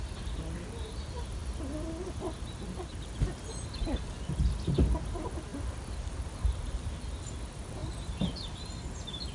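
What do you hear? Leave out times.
Chickens clucking faintly now and then, with a few soft low thumps.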